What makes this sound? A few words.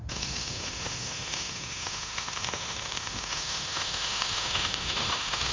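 frying food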